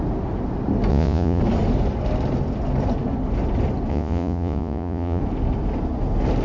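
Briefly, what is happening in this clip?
Hong Kong double-decker tram running along street track, heard from on board: a steady loud rumble of wheels on the rails and the running gear.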